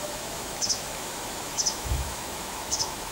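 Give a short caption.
Wagtails calling.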